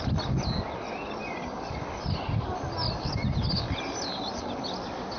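A flock of small birds chirping: many short, high calls with quick rising and falling sweeps, scattered throughout. Low gusts of wind rumble on the microphone now and then.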